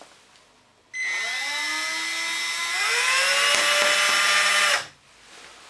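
Cordless drill running slowly in reverse, turning a micro screw-extractor bit in a stripped phone-case screw. Its motor whine starts about a second in, rises in pitch, steps up again a couple of seconds later, then cuts off suddenly near the end as the screw comes out.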